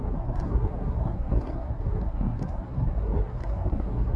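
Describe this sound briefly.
Wind rumbling on the microphone with surf behind it: a steady rushing noise, heaviest in the low range.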